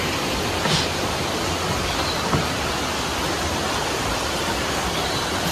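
Steady rush of water, like a nearby waterfall or stream, with a couple of faint taps.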